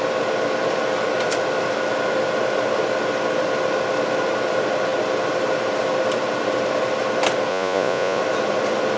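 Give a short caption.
A steady machine hum with a constant mid-pitched whine, like a cooling fan.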